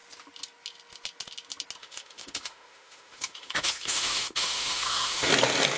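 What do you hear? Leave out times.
Cordless DeWalt drill boring out the drawer lock of a 1914 National Cash Register, run in repeated bursts on and off the trigger.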